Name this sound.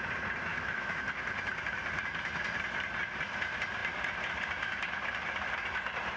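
freight train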